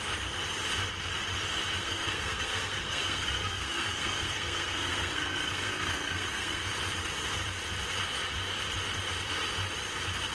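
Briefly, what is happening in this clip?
Motorcycle engine running steadily at road speed, with wind rushing over the onboard microphone.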